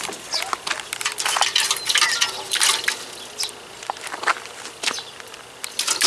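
Water splashing and dripping in an aluminium pot holding a live crucian carp as a cat paws at it: short irregular splashes, the loudest about two-thirds of the way through.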